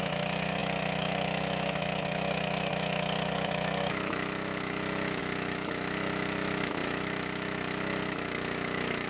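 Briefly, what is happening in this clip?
A water pump's engine running steadily, drawing water out of a pond through a suction hose. Its drone changes tone abruptly several times.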